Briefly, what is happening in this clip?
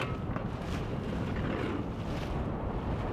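Wind buffeting the microphone on a sailboat's foredeck.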